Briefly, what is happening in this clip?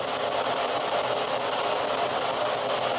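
Steady hiss.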